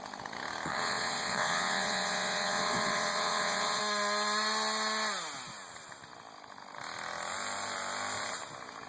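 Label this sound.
chainsaw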